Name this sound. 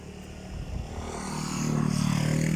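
vehicle engine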